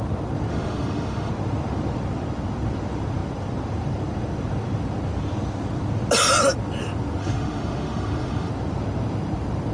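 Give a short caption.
Steady road and engine noise of a moving car, heard from inside the cabin.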